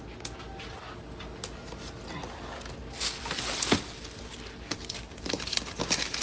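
Plastic shopping bags rustling and crinkling in a short burst about three seconds in, over a faint steady hum.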